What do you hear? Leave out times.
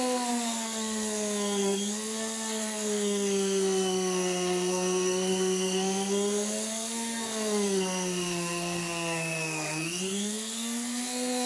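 Small handheld rotary tool spinning a brass wire brush against a bare die-cast metal toy-car body, its motor whining steadily. The pitch sags and recovers several times as the part is pressed against the brush.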